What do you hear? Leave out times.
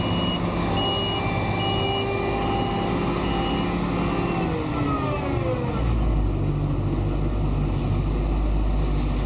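Laverda M310 combine harvester's engine running steadily.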